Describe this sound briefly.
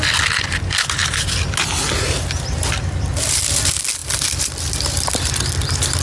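Dry grass and straw stalks crunching and snapping in uneven bursts as they are broken up by hand to feed a small kindling fire, which crackles.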